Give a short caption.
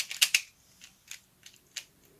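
Plastic Pyraminx puzzle being turned quickly by hand: sharp clicking clacks of its pieces, a few turns at a time in short bursts with brief pauses between.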